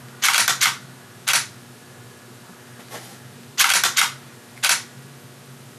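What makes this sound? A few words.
camera shutter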